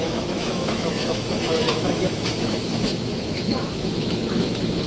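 KRL commuter electric train running through the station: a steady rolling noise with scattered faint clicks.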